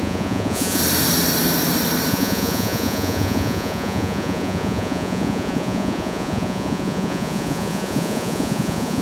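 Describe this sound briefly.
Semboku Rapid Railway electric commuter train at a station platform: a steady low hum.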